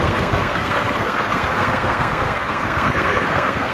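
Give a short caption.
A steady rush of wind and tyre noise from a vehicle driving along a paved road, even and unbroken, with no engine note standing out.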